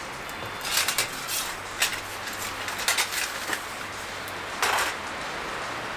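Metal clinks and rustles of a segmented metal windscreen being unfolded and set around a small camping stove, in several short bursts of handling noise. Steady storm wind runs underneath.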